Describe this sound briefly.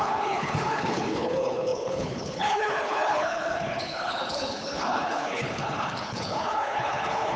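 Live sound of a basketball game on a hardwood gym floor: the ball bouncing on the boards amid players' and coaches' shouts, all echoing in a large hall.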